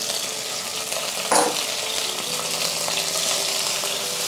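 Hot oil sizzling steadily in a nonstick wok with garlic, dried chillies, soy sauce and vinegar just added, with a single sharp knock about one and a half seconds in.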